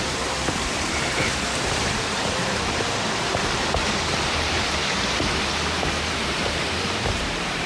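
Steady hiss of rushing water, with scattered light ticks at irregular moments.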